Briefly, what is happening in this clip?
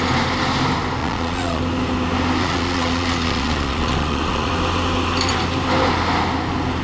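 L&T-Komatsu tracked hydraulic excavator's diesel engine running steadily under load while its bucket spreads crushed stone.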